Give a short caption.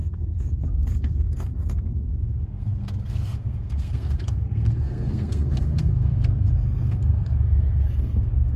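Steady low rumble of a car's cabin.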